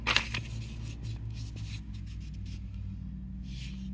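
Paper instruction booklet being handled: a sharp rustle of the pages about half a second in, a few light scratches of a finger sliding over the paper, and a softer rustle near the end, over a steady low hum.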